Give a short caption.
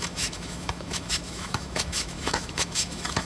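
A deck of tarot cards being shuffled by hand: faint, irregular soft clicks and flicks of card against card.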